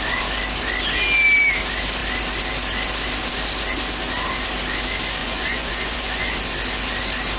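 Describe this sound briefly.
Chorus of night insects: a steady high-pitched trill.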